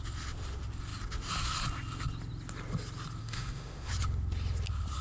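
Handling noise from an angler moving with a fishing rod: a low rumble of rubbing on the camera's microphone, with a few sharp clicks and a brief scrape about one and a half seconds in.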